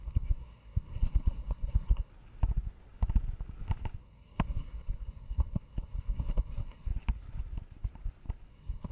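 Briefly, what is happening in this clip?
Norco Team DH downhill mountain bike rattling and knocking over a rough dirt trail at speed, with many sharp clicks and clatters throughout. Wind rumbles on the microphone, rising and falling with the speed.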